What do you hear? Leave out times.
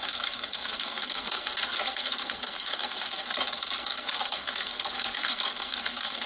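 Steady rain on a window pane: a dense run of small sharp ticks from drops hitting the glass over an even hiss.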